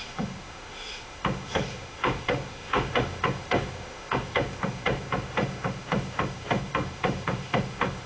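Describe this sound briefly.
Metal-on-metal work in a Dodge 9 1/4 differential while ring-and-pinion backlash is being set.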